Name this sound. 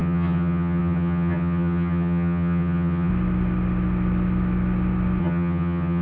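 hum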